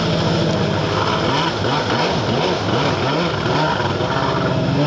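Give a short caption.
Jet ski engine running steadily at low speed.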